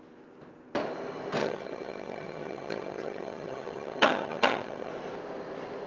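Knocks against a snack vending machine as it is banged and shaken: one about a second in, then two louder ones close together about four seconds in, over a steady hum.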